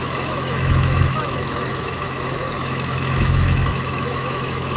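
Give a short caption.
Engine of a tracked log splitter running steadily as logs are split, its deep low note dropping away and coming back several times. A few sharp knocks stand out above it.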